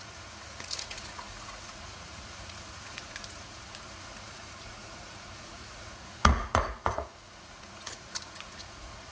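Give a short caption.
Eggs cracked on the rim of a ceramic bowl.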